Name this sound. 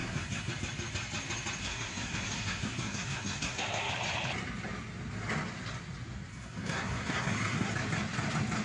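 engine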